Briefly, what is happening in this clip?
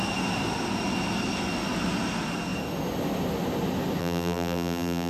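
Apron noise of jet aircraft turbines running.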